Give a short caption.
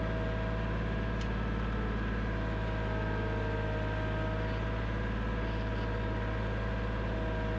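Small tractor's engine running steadily under load as it drags a chained log, with a steady whine over the engine note.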